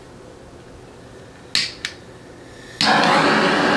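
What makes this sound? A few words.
butane torch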